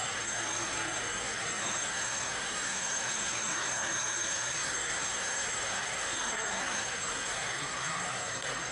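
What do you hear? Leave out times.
Small hobby-built hovercraft's electric fan motors running with a steady whir.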